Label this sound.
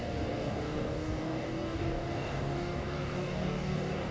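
car engine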